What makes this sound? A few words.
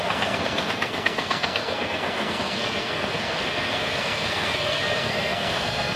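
train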